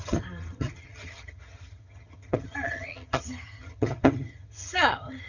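Cardboard shipping box and packaged sticker sets being handled: several sharp knocks and rustles as the items come out and the box is moved aside, the loudest knock about four seconds in. Brief murmured vocal sounds come in between.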